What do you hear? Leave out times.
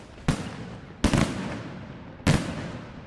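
Italian aerial firework shell fired from a mortar tube: a thump and a rushing hiss as it lifts.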